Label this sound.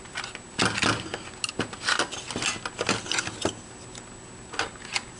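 plastic parts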